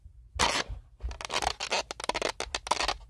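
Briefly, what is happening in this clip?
Close handling noise: irregular scraping and rustling in quick strokes while slime ingredients are worked by hand.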